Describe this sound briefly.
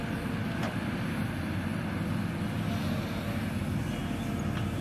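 Large Hitachi hydraulic excavator working, its diesel engine running steadily under load while it digs and swings soil into a dump truck, with tones that rise and fall as the hydraulics work.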